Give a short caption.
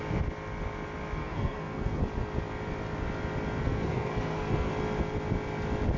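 Boat engine running steadily, with wind buffeting the microphone.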